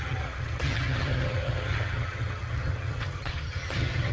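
Fireworks display: aerial shells bursting with sharp bangs, two close together about a second in and two more around three and a half seconds in. Short whistling glides come between the bangs, over a steady low rumble.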